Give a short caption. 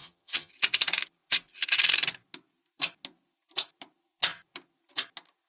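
Small neodymium magnetic balls clicking and snapping together as rows and strips of them are laid down and joined on a hard tabletop. Two longer stretches of dense rattling and scraping come as whole strips of balls are slid or rolled into place.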